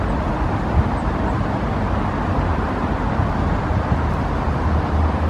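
Steady low rumble of distant road traffic, an even background hum with no distinct events.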